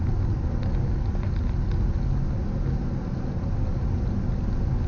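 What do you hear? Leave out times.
Road and engine noise inside a car cruising on a highway.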